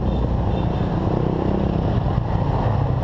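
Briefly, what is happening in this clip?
Motorcycle engine running steadily under way, with wind and road noise on a helmet-mounted camera.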